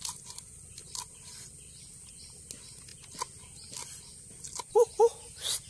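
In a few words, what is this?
knife chopping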